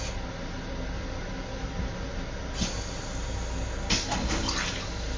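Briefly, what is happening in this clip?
Stainless steel toilet of a Long Island Rail Road M7 railcar at the tail of its flush: water running and draining in the bowl.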